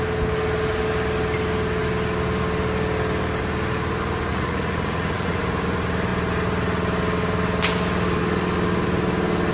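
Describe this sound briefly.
Steady machine hum with one clear steady tone running through it, broken by two sharp knocks.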